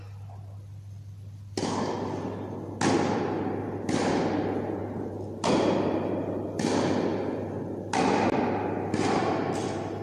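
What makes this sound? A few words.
impact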